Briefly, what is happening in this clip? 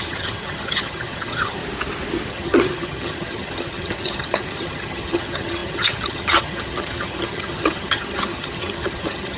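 Close-up sounds of a person eating crinkle-cut french fries: irregular biting, chewing and small crunchy mouth clicks.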